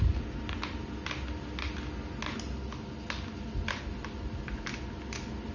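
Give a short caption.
Drinking straw stirring dalgona coffee in a stemmed glass, mixing the whipped coffee foam into the milk.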